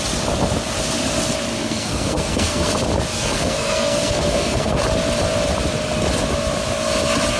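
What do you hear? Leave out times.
Outboard motor of a small open boat running at speed.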